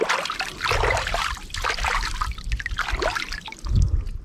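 Hands being washed in water: irregular splashing and trickling.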